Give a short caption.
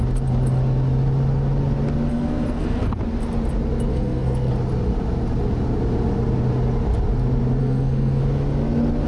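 Turbocharged Mazda RX-8's 13B two-rotor rotary engine, fitted with a GReddy turbo kit, heard from inside the cabin under hard track driving. The engine note climbs in pitch under acceleration and drops back several times, over a constant low rumble.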